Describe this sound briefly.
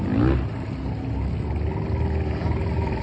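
Small fishing boat's motor running steadily.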